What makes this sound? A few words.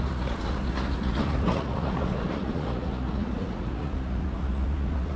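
traffic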